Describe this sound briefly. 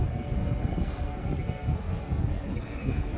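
A KTX-EUM high-speed train approaching along the line: a steady low rumble.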